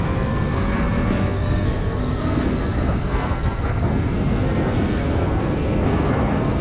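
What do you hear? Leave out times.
Riding an electric scooter (Suzuki e-Let's): a steady rush of wind and road noise, with a thin whine that slowly rises and falls in pitch as the speed changes.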